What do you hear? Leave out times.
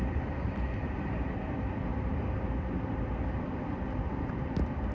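Steady running noise heard from inside a moving electric train: a constant rumble of wheels on rails with a faint motor hum.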